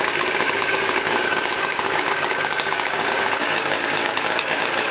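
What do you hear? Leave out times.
Kawasaki H2 air-cooled three-cylinder two-stroke engine running steadily through its chrome expansion-chamber exhausts.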